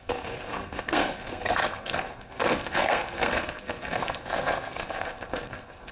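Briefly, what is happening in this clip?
Handling noise from a flight battery being fitted into a foam RC jet's fuselage while its wires and plug connectors are worked: rustling and crinkling with sharp clicks.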